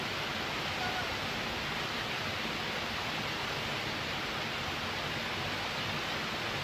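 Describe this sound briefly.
Steady rush of falling water from a small waterfall.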